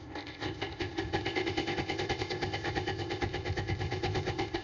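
ProSew 1933B industrial walking foot sewing machine stitching along a zipper seam: a motor hum under a rapid, even needle clatter of about nine stitches a second, picking up speed at the start and stopping abruptly near the end.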